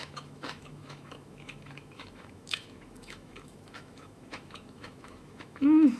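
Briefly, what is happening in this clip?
Close-miked chewing of kimbap and kimchi: many small wet mouth clicks and soft crunches.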